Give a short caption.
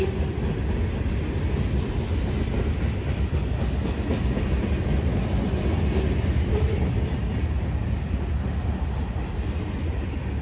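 Freight cars rolling past close by: a steady, loud rumble of steel wheels on the rails.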